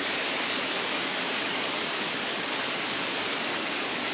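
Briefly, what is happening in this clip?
Water of Blanchard Springs cascading: a steady rush of falling water.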